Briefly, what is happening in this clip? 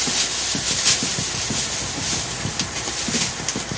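Chicken thighs sizzling and crackling on a grill over open flames, with a steady hiss and many irregular small pops. These are typical of fat rendering off the thighs and dripping into the fire.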